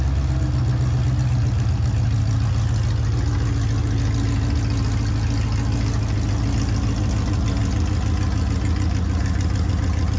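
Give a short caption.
Sandrail's GM LS1 5.7-litre V8 started.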